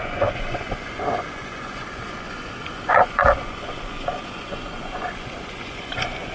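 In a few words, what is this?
underwater ambience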